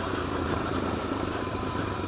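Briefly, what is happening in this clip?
2013 Suzuki DRZ 400S single-cylinder four-stroke engine running steadily while riding a rocky dirt trail, with a number of short sharp knocks scattered throughout.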